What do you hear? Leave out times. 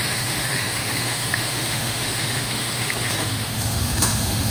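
Pieces of mullet deep-frying in a pan of hot oil, a steady sizzle.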